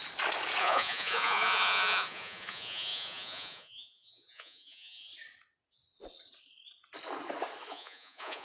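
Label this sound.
bird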